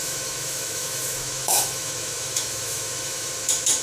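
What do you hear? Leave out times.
Metal parts and tools being handled on a workbench.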